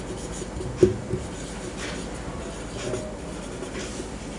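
Marker pen writing on a whiteboard: faint short strokes with pauses between them, and a single brief knock about a second in.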